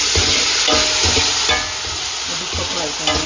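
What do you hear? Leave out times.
Frozen green peas sizzling hard in hot oil in a stainless steel wok, the water on the frozen peas making the oil spit, while a wire spider strainer stirs them and clinks against the metal several times.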